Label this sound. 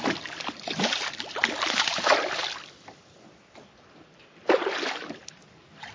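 water slosh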